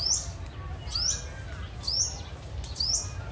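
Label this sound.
bird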